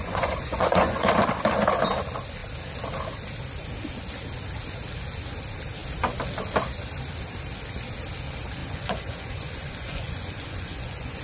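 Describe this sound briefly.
Steady high-pitched drone of insects.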